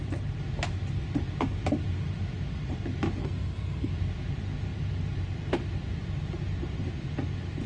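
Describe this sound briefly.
Power drill boring through the plastic wall of a storage box into a 3D-printed spacer to take a fastener.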